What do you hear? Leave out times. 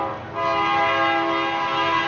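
Train horn sounds.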